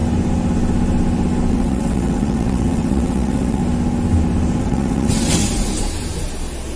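Inside a BKM 333 trolleybus: a steady electric hum over a low drone, which stops about five and a half seconds in with a short hiss of released air.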